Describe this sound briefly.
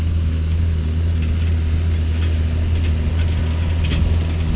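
John Deere 7610 tractor's six-cylinder diesel engine pulling a no-till drill, a steady low drone that grows louder as it approaches.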